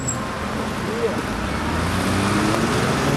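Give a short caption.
Street traffic with a car engine running in a steady low hum.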